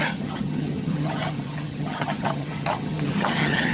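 Marker writing on a whiteboard: a series of short separate scratching strokes as Arabic letters are written out.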